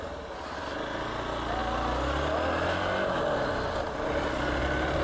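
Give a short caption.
Hero Xpulse 200 4V's single-cylinder engine running while the motorcycle is ridden.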